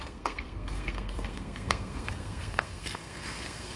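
Footsteps on an outdoor paved path: a few scattered taps over a low rumble.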